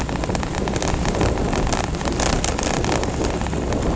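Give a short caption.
Honda Revo FI motorcycle on the move: steady wind buffeting the microphone over engine and road noise.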